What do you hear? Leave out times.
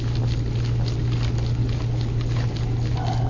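Hands rubbing and pressing into a patient's back during deep-tissue massage, giving soft rustling and scattered faint clicks over a steady low hum.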